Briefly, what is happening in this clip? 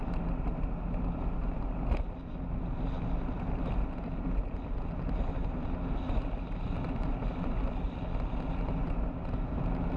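Motorbike cruising at road speed: steady wind rush on the bike-mounted camera's microphone over the engine and tyre noise.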